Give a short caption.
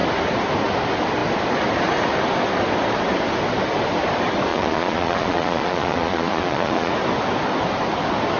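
Steady rushing of river water, an even hiss with no distinct splashes or breaks.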